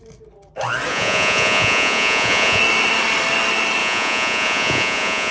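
Electric hand mixer switched on about half a second in, its motor spinning up to a steady whine as the beaters churn thick cookie dough in a stainless steel bowl.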